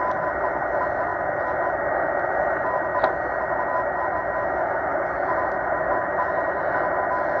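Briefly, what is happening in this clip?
Shortwave receiver in upper-sideband mode hissing with static, with a steady high whistle and a faint Morse code tone keying on and off beneath the noise: the weak CW signal of the M12 number station.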